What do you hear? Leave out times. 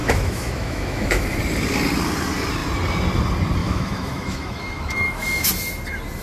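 City transit buses and street traffic: bus engines running at a curbside stop.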